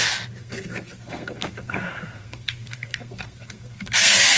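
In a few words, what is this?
power screwdriver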